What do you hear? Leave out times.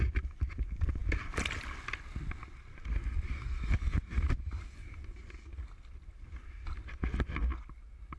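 Lake water splashing and sloshing around a head-mounted camera as a paraglider pilot lands in the water under his reserve parachute, with irregular knocks and heavy rumble of water and wind buffeting the microphone.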